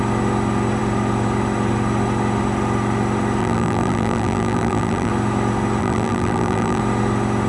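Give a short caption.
AEG Lavamat 8000 Series front-loading washing machine in its final spin, the drum held at a constant speed after the fast launch: a steady motor hum with a few fixed tones and an even rush over it, its pitch unchanging throughout.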